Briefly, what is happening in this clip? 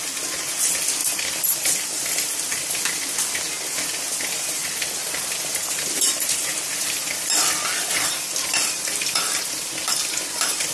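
Cumin, mustard seeds and chana dal sizzling and crackling in hot oil in a metal kadai, the tempering (tadka) stage of the curry.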